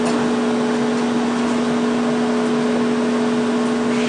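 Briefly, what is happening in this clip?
Microwave oven running with a steady two-note hum, with a few faint crackles from the rotary telephone burning inside it.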